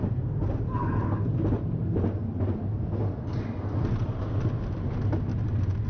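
Vol d'Icare roller coaster train running on its track, with a steady low hum and rumble under a run of clicks and clacks that come thicker from about halfway as the train reaches and starts up the lift hill.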